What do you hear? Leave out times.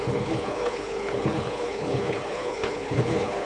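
Electric hand mixer running steadily with dough hooks, kneading stiff brioche dough in a glass bowl. Its motor makes a steady hum, under irregular low thuds as the hooks work the dough.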